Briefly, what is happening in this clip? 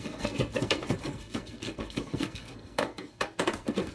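Phillips screwdriver working screws in a desktop PC's sheet-metal hard drive cage, with gloved hands handling the drive: irregular metallic clicks, ticks and short scraping rubs.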